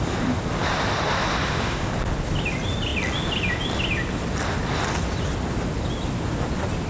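A small bird calling a quick run of five or six short, falling chirps about two and a half seconds in, over steady outdoor background noise, with one sharp click just before the calls.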